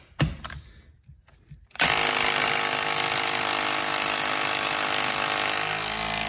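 Milwaukee M12 Fuel stubby 3/8-inch cordless impact wrench hammering steadily for about five seconds, starting about one and a half seconds in, as it works to break loose a 19 mm nut torqued to 180 ft-lb. A few light clicks come before, as the socket is fitted onto the nut.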